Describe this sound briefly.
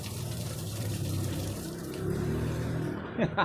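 A jet of water from a homemade pump, driven by a used washing-machine motor, spraying and splashing onto wet wooden planks over a low steady hum.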